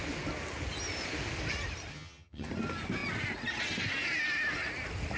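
A flock of gulls calling, many short harsh cries that come thickest in the second half, over a steady low wash of surf and wind. The sound cuts out for a moment about halfway through.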